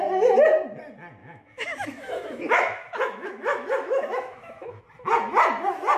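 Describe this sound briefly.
A husky-type dog vocalizing in play: wavering, whining yowls that rise and fall in pitch, in three bouts with short pauses between.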